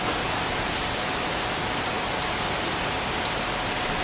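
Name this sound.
computer mouse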